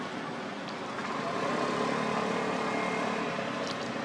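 A passing road vehicle: a steady engine hum that swells from about a second in and eases off near the end, over outdoor background noise.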